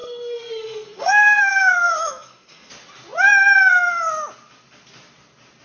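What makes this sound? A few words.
parrot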